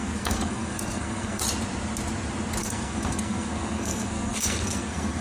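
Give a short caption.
Metal parts clinking and knocking as a hydraulic pump is handled and set onto a tractor's control valve body, over a steady background hum.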